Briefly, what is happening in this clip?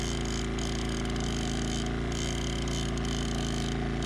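Outboard motor running steadily.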